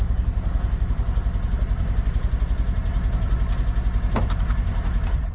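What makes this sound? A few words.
vehicle engine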